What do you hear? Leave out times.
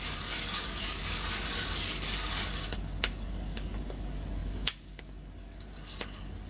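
Coffee beans tumbling and rattling inside a hand-cranked wire-mesh drum roaster over a portable gas burner, with scattered sharp clicks.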